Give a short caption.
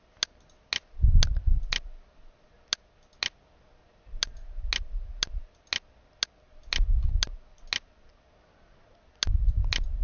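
Computer mouse clicking, many sharp clicks, often in quick pairs, while working through software menus.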